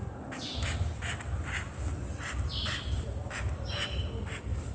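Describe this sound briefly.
A felt-tip marker scratching on paper in short, quick shading strokes, heard as a string of faint ticks. Birds chirp now and then in the background.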